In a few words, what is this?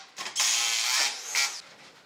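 cordless drill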